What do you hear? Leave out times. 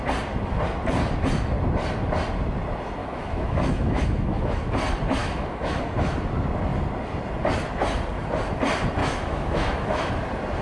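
Container wagons of a freight train passing at speed, a steady rumble with regular, rapid wheel clacks over the rail joints.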